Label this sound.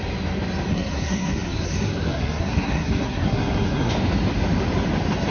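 freight train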